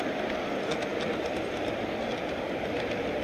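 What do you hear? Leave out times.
Model freight train running on its track, heard from a camera riding on one of its cars: a steady rolling rumble of wheels on rail with faint, occasional clicks.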